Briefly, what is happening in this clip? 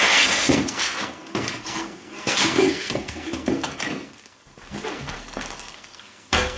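Cardboard box and plastic packaging scraping and rustling as a compact mitre saw is lifted out of its box.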